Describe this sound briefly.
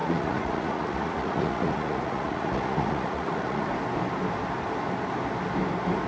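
Cabin sound of a JR Hokkaido 733 series electric train running and slowing into a station.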